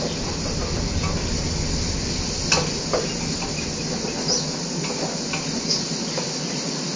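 Deboned snowshoe hare meat sizzling steadily as it sears in hot olive oil in a stainless steel pot. A few sharp clinks and scrapes of the stirring utensil against the pot come through the sizzle.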